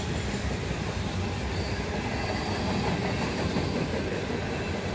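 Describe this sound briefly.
Freight cars of a mixed freight train rolling past: a steady rumble of steel wheels on rail, with clicking over rail joints and a thin, high wheel squeal.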